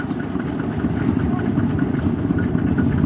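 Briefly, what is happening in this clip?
Farm tractor's diesel engine running steadily, with a fast, regular clatter over the engine note.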